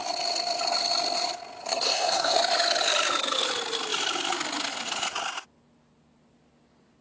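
A hand hacksaw cutting through aluminium tube held in a vise, a steady rasping with a ringing tone that slides down in pitch as the cut goes on. It cuts off suddenly about five and a half seconds in, leaving quiet room tone with a faint low hum.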